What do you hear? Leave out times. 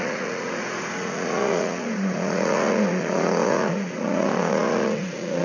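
Lifted Toyota Hilux pickup's engine revving hard again and again, its pitch surging up and dropping back with each burst of throttle as the truck spins its mud tyres through a muddy paddock.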